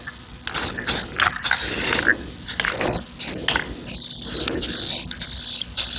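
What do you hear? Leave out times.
Aerosol can of clear coat spraying in repeated hissing bursts, short ones mixed with longer passes, as a light coat of clear is laid down; a few light clicks fall between the bursts.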